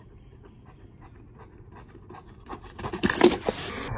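A dog panting, about three breaths a second. Then a loud, noisy burst about three seconds in that cuts off abruptly.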